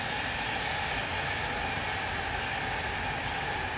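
Passenger train running past, a steady rush of wheels on rail with a faint steady hum running through it.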